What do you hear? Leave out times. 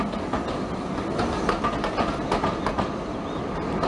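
Steam-hauled passenger train rolling past, the coach wheels clicking over the rail joints in a steady clickety-clack.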